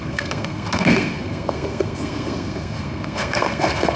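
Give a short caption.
Handling noise from a small cassette player, its cardboard box and a paper manual being picked up and turned over: scattered taps, light knocks and paper rustles.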